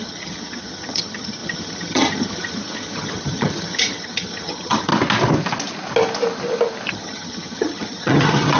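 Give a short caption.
Scattered clinks and knocks of a stainless-steel mesh strainer handled over a bowl.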